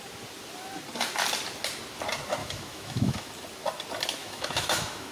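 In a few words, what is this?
footsteps on leaves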